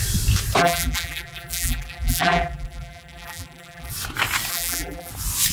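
Three sharp knocks, two about a second apart and a louder one about two and a half seconds in, followed by soft rustling near the end.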